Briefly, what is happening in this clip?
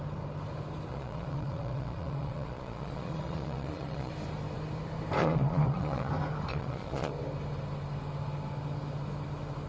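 Diesel engines of a Komatsu PC330 excavator and a Kamaz dump truck running steadily while the excavator loads spoil into the truck.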